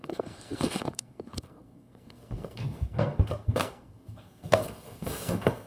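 Irregular rustling and light knocks of someone moving about and handling things, in a string of short, scattered noises with brief gaps between them.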